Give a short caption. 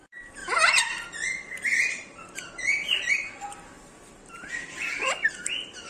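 Birds chirping over and over in short, quick chirps, with two quick rising whistles.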